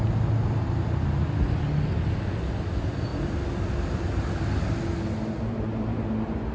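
Steady city road-traffic noise, with a low engine hum that shifts in pitch as vehicles pass.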